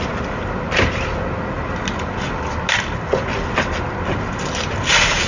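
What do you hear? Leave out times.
Garden loppers snipping through thick zinnia stems.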